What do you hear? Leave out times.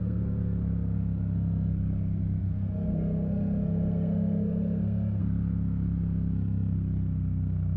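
Yamaha MT-07's parallel-twin engine through an aftermarket M4 exhaust, riding under way: the engine note rises and falls with throttle and gear changes.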